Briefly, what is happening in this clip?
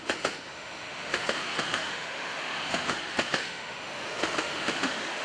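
Train passing close by.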